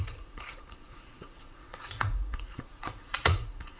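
Tarot cards being handled and dealt onto a table: scattered sharp card clicks and soft taps, the loudest about three and a half seconds in.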